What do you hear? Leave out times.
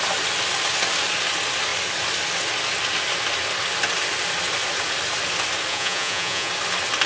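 Thin fried beef slices and onion rings sizzling steadily in a frying pan with soy sauce, turned with a wooden spatula that gives a few light clicks against the pan.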